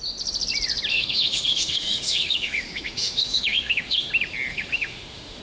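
Songbirds singing: a fast, high trill followed by quick chirps and sweeping notes, trailing off about four and a half seconds in.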